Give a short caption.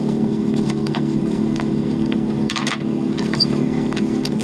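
Kitchen knives being handled and slid into a padded soft gun case: scattered light clicks and knocks.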